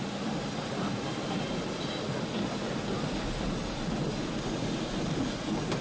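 Jet aircraft noise on an airport apron: a steady roar with a thin, steady high whine over it.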